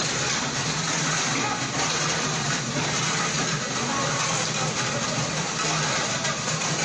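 Paver block making plant machinery running steadily: a loud mechanical drone with a constant low hum underneath, as the conveyor carries concrete mix.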